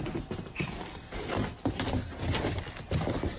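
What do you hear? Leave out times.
Footsteps in boots crunching and thudding on a snow-covered wooden deck, irregular.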